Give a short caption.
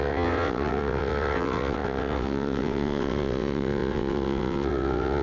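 Ducati Streetfighter V4's V4 engine accelerating through several upshifts, its pitch climbing and dropping back at each gear change.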